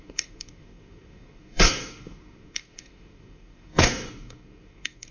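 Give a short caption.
Archon Firearms Type B gas-blowback airsoft pistol firing eight single shots, each a sharp crack with the slide cycling.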